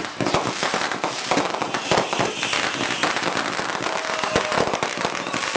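Fireworks going off in a dense barrage: rapid, irregular crackling and popping with many overlapping bangs.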